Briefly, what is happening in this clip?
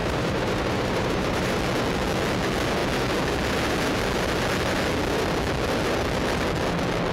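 Motorcycle engine running at road speed under loud, rushing wind on the microphone, the recording near its maximum level and distorted. The engine note drops and rises a few times as the throttle and speed change.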